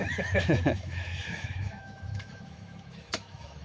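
A man's voice makes a short drawn-out vocal sound that rises and falls in the first second. A low steady hum follows, with a single sharp click a little past three seconds in.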